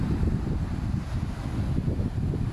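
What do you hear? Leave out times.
Small waves breaking and washing up a sandy shore, with steady wind buffeting the microphone.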